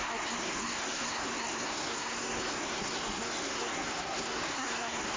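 River water rushing steadily in a strong current.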